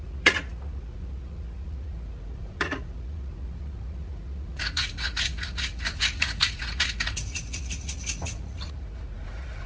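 Two single light clicks of kitchen tongs as tomato halves are set on the toast, then a hand pepper grinder being twisted: a rapid run of small clicks lasting about four seconds.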